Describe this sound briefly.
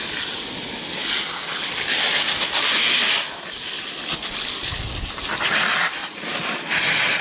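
Garden hose with a brass spray nozzle hissing as it sprays water over a raw whole pig carcass lying on plastic sheeting. The spray swells and dips in strength as it is moved over the carcass.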